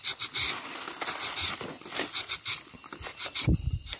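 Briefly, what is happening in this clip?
Rubber-tapping knife shaving a thin strip of bark along the tapping cut of a rubber tree.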